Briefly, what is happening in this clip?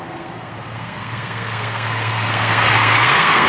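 Porsche Cayenne Diesel running with a TECHART sport exhaust as it drives past.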